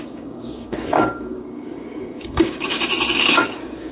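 Kitchenware being handled on a counter: one sharp clink about a second in, then about a second of rasping rubbing near the end, as a glass canning jar is picked up and opened and a ceramic bowl and spoon are set out.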